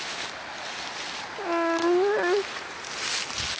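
A young person's high, drawn-out wordless vocal sound about two seconds in, held steady and then wavering. Underneath it, plants rustle and feet step through dense undergrowth.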